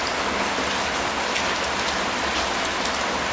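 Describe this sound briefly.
Steady rain falling on a tiled roof.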